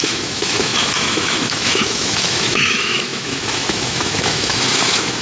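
Footsteps of several people walking on a hard tiled floor: irregular shoe clicks and taps with light rustling between them.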